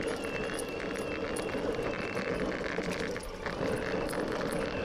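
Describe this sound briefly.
Boosted Board electric skateboard rolling over rough asphalt: a steady wheel rumble.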